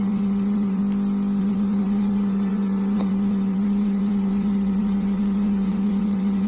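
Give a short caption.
Pump of a Ferratti Ferro FCM3603 espresso machine running under load during a double-shot extraction, a steady, strong hum.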